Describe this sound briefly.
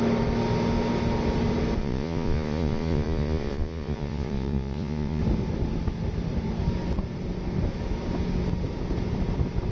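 Haines Hunter 680 Encore motorboat's engine speeding up.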